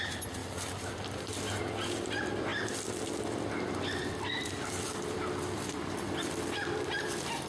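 Union Pacific 4-8-4 steam locomotive No. 844's whistle blowing a long, sustained chord in the distance as the train approaches a grade crossing, with short high chirps over it.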